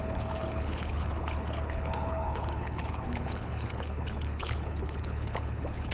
berlin, plänterwald: spree - the city, the country & me: spree river bank
lapping waves of the spree river, squeaking drone of the ferris wheel of the abandonned fun fair in the spree park, distant sounds from the power station klingenberg, towboat enters the port of klingenberg power station
the city, the country & me: february 8, 2014